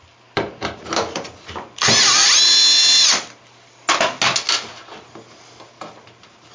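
Cordless drill/driver running once for about a second, backing out a Phillips screw from the washer's front panel; its whine rises as it spins up, then holds steady. Short clicks and taps of the tool and screw being handled come before and after.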